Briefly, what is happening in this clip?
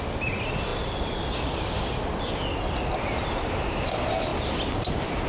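Forest ambience.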